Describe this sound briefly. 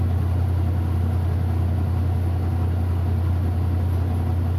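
Kenmore 80 Series direct-drive top-loading washing machine in its final spin after the rinse, the tub spinning at speed with a steady low motor hum.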